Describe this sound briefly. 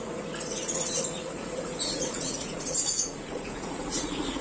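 Small caged birds chirping and squeaking in short repeated bursts over the steady hum of an aquarium air pump.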